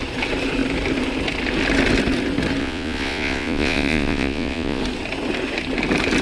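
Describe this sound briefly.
Mountain bike descending a dirt and gravel trail at speed: steady tyre noise on the loose surface and wind on the camera microphone, with short knocks and rattles from the bike over bumps.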